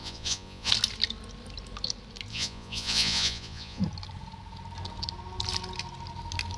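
Water sloshing and dripping in a metal basin as hands clean and pull apart raw blue crabs, with small clicks from the shells and a few louder splashes.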